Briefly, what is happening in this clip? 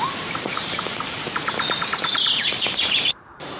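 Several forest songbirds singing, with quick chirps and fast trills overlapping.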